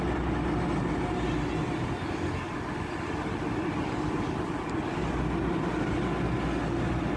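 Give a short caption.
16-ton diesel forklift's engine running as it drives with a heavy load, the sound swelling and fading as it moves.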